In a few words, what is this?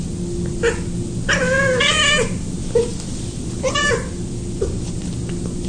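cat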